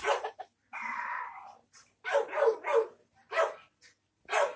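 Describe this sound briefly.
A dog barking repeatedly.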